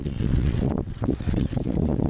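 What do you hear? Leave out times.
Wind buffeting the microphone: a loud, uneven low rumble with gusts that rise and fall.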